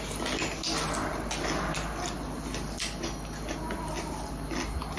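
A person chewing food with wet mouth sounds, and small irregular clicks scattered throughout.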